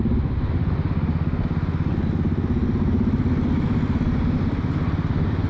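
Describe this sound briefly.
Royal Enfield Classic 350's single-cylinder engine running steadily under way, heard from the rider's seat, with a rapid, even pulse.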